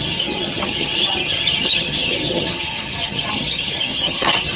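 A roomful of caged small birds, parakeets among them, chirping and chattering without pause. A single sharp knock or click stands out about four and a half seconds in.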